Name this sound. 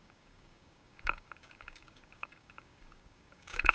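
camera handling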